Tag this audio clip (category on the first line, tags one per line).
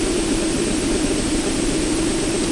Soundscapes > Nature
data-to-sound
field-recording
phenological-recording
weather-data
Dendrophone
raspberry-pi
nature
alice-holt-forest
soundscape
natural-soundscape
sound-installation
artistic-intervention
modified-soundscape